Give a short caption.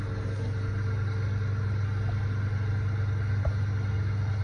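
Mitsubishi Nexway high-speed elevator car travelling in its shaft, heard from inside the car.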